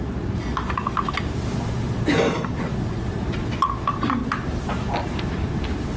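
Small wooden Montessori knobless cylinders clicking and knocking against one another and their box as they are picked up and set down, in a few quick clusters of light taps. A short throat noise comes about two and a half seconds in, over a steady tape hiss.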